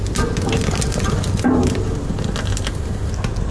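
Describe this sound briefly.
Dry twigs and sticks burning in a barbecue grill, crackling with scattered sharp pops.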